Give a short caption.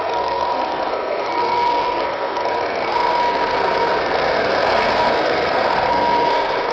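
Restored Kirby Model 512 upright vacuum cleaner running on carpet.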